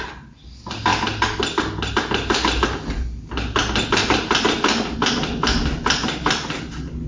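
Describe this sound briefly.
Irregular clicks and knocks of a clamp being fitted and tightened to hold a plastic tail-light fender bracket against a motorcycle's plastic rear fender.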